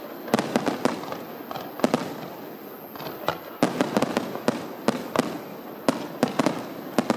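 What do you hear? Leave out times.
Aerial fireworks bursting in a rapid barrage.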